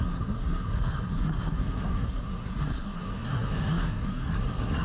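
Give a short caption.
Motorboat running at speed: steady engine noise mixed with rushing water from the hull and wake, and wind buffeting the microphone.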